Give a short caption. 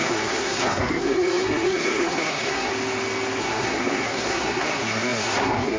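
Carpet extraction machine's vacuum running steadily with a constant whine as the extraction wand is drawn across wet carpet, suction rushing through the wand and hose.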